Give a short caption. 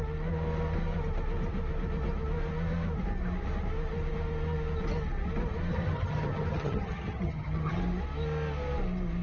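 Compact wheel loader's diesel engine running steadily under load while clearing snow.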